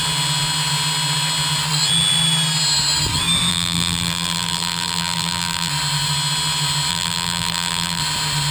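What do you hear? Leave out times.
Multirotor drone's electric motors and propellers whirring steadily as heard from the onboard camera, a constant hum with a high motor whine.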